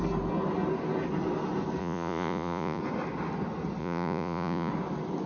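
Handheld culinary blowtorch on a gas canister burning with a steady flame hiss as it sears the sauce-topped sushi rolls.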